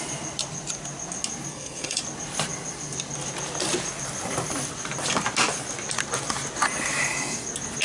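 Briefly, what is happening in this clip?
Small metal parts and hand tools clinking as a motorcycle brake caliper is taken apart by hand: irregular light clicks and a few sharper clinks.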